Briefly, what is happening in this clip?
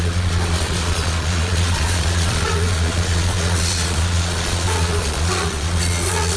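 Covered hopper cars of a freight train rolling past close by: a steady low rumble from the wheels on the rails, with short squeals and clicks from the wheels coming in clusters.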